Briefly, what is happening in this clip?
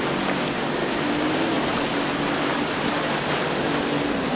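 Choppy inlet water rushing and splashing around a center-console boat running through the waves, with wind on the microphone. Its Yamaha outboard engine drones underneath, shifting in pitch now and then.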